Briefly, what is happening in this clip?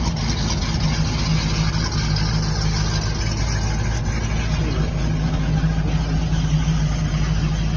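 A vehicle engine idling steadily, a low even hum with no revving.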